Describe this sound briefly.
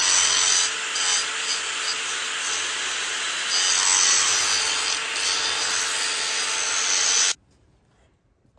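Angle grinder grinding the steel shaft of a potato grader roller.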